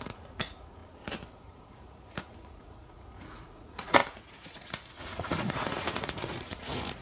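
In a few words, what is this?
paper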